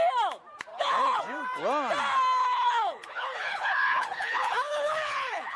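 Spectators shouting and screaming from the sideline: several high-pitched voices in long, drawn-out calls that rise and fall, at times overlapping.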